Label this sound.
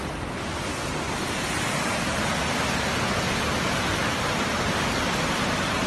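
floodwater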